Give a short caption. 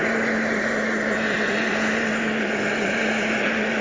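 Handheld kitchen blowtorch burning with a steady rushing flame, caramelizing the sugar on top of a crème brûlée.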